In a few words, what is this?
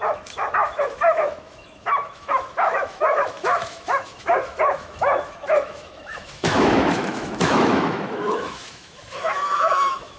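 dog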